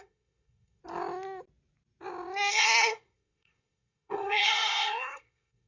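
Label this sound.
cat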